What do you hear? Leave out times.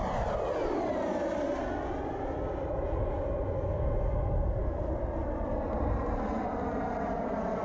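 Kingtech K80 G2 model jet turbine on a JMB MB-339 radio-controlled jet, running at high power through the take-off roll and climb-out: a steady jet rush.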